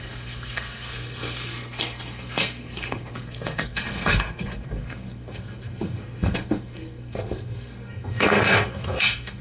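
Kitchen handling sounds: a few sharp clicks and knocks of utensils on the counter, then a short scraping rustle and a last sharp click near the end.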